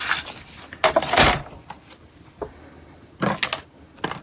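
A plastic paper trimmer being fetched and set down on a table: two knocks about a second in, the second a solid thud, then a few light clicks and taps near the end.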